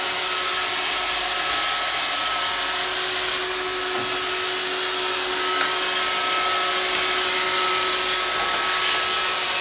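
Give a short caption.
iRobot Roomba robot vacuum running on hard tile: a steady whine with a high hum over the hiss of its suction and brushes, with a few faint ticks.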